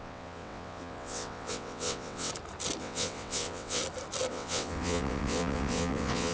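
Metal fish scaler scraping scales off a barbel, worked against the grain in quick rasping strokes about five a second, starting about a second in. A low steady hum joins about halfway through.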